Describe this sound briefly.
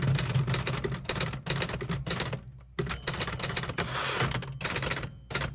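Typewriter being typed on: fast runs of sharp key-strike clicks, broken by several short pauses.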